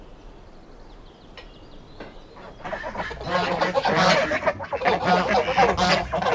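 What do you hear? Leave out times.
A flock of white domestic geese honking, many calls overlapping.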